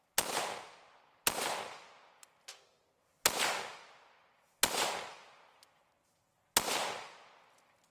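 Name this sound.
gunshot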